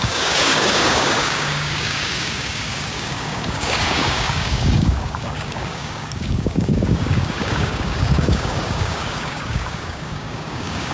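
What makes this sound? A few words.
waves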